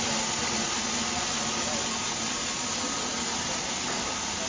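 A steady, even hiss, like steam escaping from the standing train.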